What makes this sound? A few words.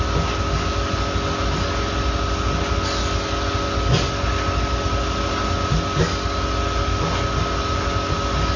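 machine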